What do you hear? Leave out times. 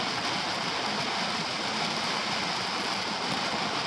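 Wind rushing over the microphone and road noise from a Honda Pan-European ST1100 motorcycle riding downhill.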